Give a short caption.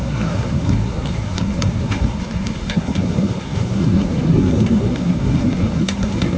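Steady rain with many small drop ticks, and the rolling rumble of thunder from a lightning stroke about 5 km away.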